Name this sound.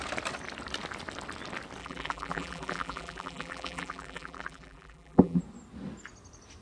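aluminium foil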